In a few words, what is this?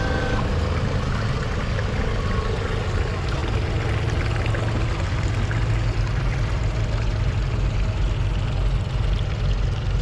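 outboard motor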